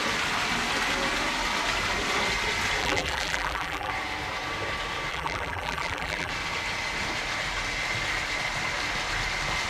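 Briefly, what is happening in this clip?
Water from a garden hose jetting into a partly filled inflatable pool: a steady splashing gush of water pouring into water.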